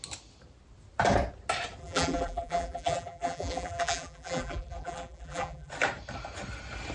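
Scattered small clicks and scrapes of a hand driver seating and turning bolts in an old Jonsered chainsaw's metal housing, with a sharper click about a second in.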